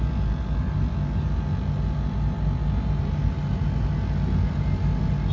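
Split air conditioner outdoor unit running, its compressor and condenser fan giving a steady low hum, while the refrigerant is being pumped down into the outdoor unit.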